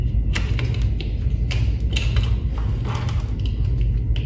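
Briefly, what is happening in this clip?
Scattered small clicks and taps of a Phillips screwdriver and a handlebar light switch and its clamp being handled and fitted, over a low steady hum.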